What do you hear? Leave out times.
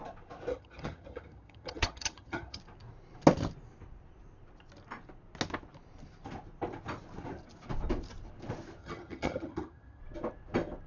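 Scattered, irregular sharp clicks and small metallic clacks from hand tools and electrical wire being handled while heat-shrink butt connectors are crimped onto the wires.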